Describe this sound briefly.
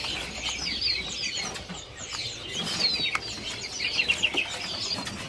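Many small caged songbirds chirping together, a constant overlap of short, quick, down-slurred high calls, with faint clicks and fluttering among the cages.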